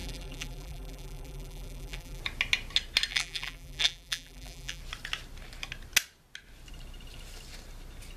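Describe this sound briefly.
Light metallic clicks and clacks from the small steel parts of a Beretta 950BS Minx .22 Short pocket pistol as its slide and tip-up barrel are fitted back onto the frame. The clicks come in clusters.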